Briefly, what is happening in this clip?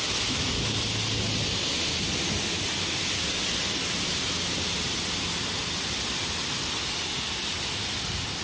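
Heavy rain pouring down steadily onto a flooded street.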